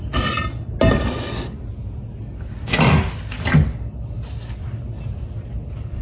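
Metal cookware clanking as the lid goes onto the biryani pot to seal it for dum cooking. There is a sharp clank about a second in with brief ringing, then a few more clatters around three seconds in.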